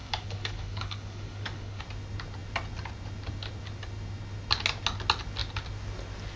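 Computer keyboard keys clicking as a word is typed: scattered single keystrokes, then a quicker run of several about four to five seconds in, over a steady low hum.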